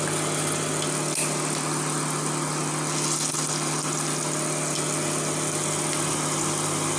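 Chana dal batter fritters sizzling as they fry in hot oil in a steel pan, over the steady hum of an induction cooktop. There are two brief clicks, about a second in and near the end.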